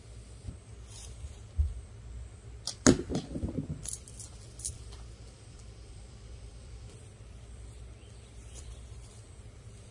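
A dull thump about one and a half seconds in, then a sharp knock followed by a quick run of light clicks over the next couple of seconds, against a faint quiet background.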